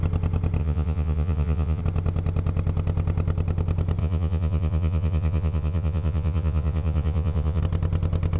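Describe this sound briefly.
Motor launch's engine running steadily, a constant low drone with rapid, even firing pulses that does not change in speed.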